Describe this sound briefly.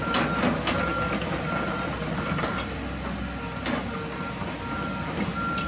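2016 Komatsu PC138US-10 hydraulic excavator's diesel engine running steadily.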